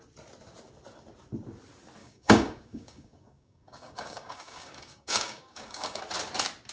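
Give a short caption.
Cardboard wig box being handled and opened.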